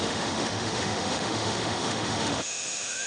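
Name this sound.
textile machinery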